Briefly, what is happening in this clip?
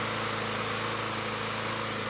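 Briggs & Stratton engine of a Murray walk-behind push mower running steadily at high RPM, its carburetor freshly cleaned to cure surging; the note holds even with no hunting up and down.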